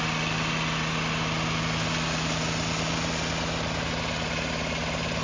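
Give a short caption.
Diesel engines of two mini tractors, an Escort Steeltrac and a VST Shakti VT 224, running steadily under load as they pull against each other on a chain in a tug-of-war.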